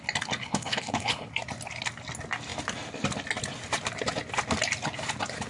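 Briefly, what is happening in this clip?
A dog eating pasta out of a clear plastic tub: steady wet chewing and licking, full of quick clicks.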